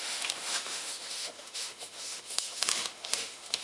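Orange plastic screw cap being twisted off a plastic antifreeze canister: rubbing and scraping plastic, then a run of sharp clicks and cracks in the last second and a half as the cap breaks open.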